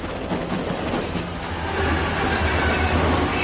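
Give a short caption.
Electric commuter train rushing past.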